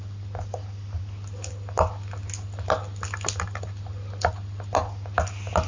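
Bubbles of a silicone pop-it fidget toy pressed with a finger, making short sharp pops one at a time at irregular intervals, the loudest about two, three and five seconds in.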